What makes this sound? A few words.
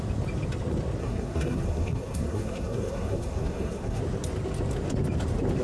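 vehicle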